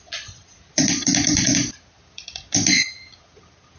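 Clicking at a computer, from a mouse or keys: a quick run of clicks about a second in, then a shorter burst near three seconds.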